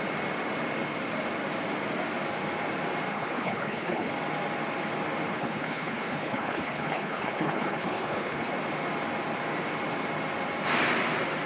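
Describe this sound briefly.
Food extruder production line running.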